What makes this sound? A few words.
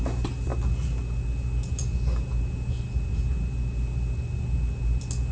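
keyboard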